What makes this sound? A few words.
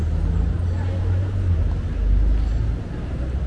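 vehicle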